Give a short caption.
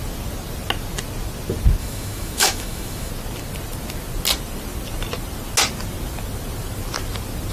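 Scattered sharp clicks and taps as a plastic football visor and its packaging are handled: about seven separate clicks.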